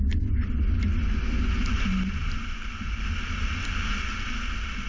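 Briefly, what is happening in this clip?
Subaru Forester driving on a wet road, heard from a camera mounted on its roof: a heavy wind rumble on the microphone and a steady hiss of tyres and spray on the wet tarmac, with scattered light ticks.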